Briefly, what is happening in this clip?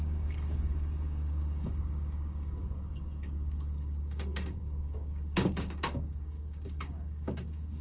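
Steady low drone of the boat's motor running.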